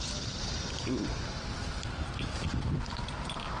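Footsteps through brush and grass and knocks from a hand-held camera, over a steady low rumble of road traffic.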